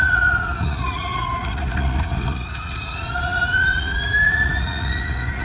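Formula E electric race car's motor and transmission whine, heard onboard over tyre and road rumble. The whine falls in pitch over the first second or so as the car slows for a corner, then rises steadily from about two and a half seconds in as it accelerates away.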